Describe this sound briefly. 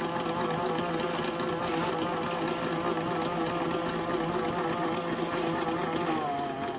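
Small electric drain pump of a toy Miele washing machine buzzing steadily as it pumps water out through its hose.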